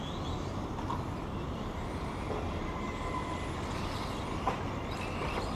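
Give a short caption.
Radio-controlled model cars racing, their motors whining up and down in short rising and falling sweeps over a steady background rush, with a few sharp knocks.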